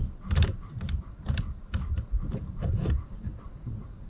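A string of light, irregular metallic clicks and taps from the double boat-seat mount's collar and hardware being adjusted and tightened on the seat post.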